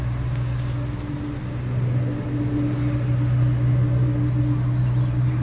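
A steady low motor hum, with a few faint high chirps over it.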